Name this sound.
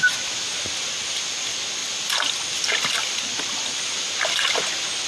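wading water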